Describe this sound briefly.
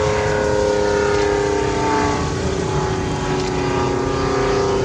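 Rotax 582 two-stroke engine and propeller of a Loehle 5151 Mustang ultralight replica in flight overhead.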